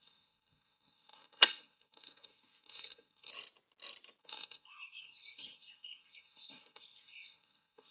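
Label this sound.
ratchet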